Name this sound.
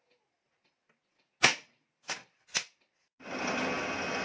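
drill press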